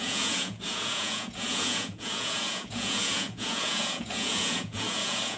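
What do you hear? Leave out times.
Aluminium 2TR cylinder head being rubbed back and forth by hand on 60-grit sandpaper over a flat glass plate, lapping the gasket face flat.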